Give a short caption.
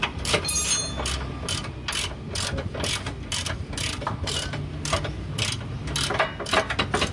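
Hand ratchet wrench on a long socket extension clicking in quick runs as a lower control arm bolt is turned.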